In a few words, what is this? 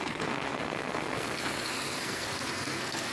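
rain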